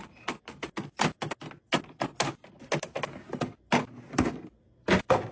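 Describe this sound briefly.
Clear plastic fridge organizer bins, an egg-holder drawer and a salad spinner being handled on a countertop: a long run of irregular clicks, clacks and thunks of hard plastic knocking and sliding.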